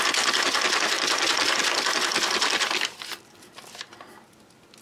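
A sealed plastic drink pouch holding water and lemon energy-drink powder being shaken rapidly to mix it: a fast, even rhythm of strokes that stops about three seconds in.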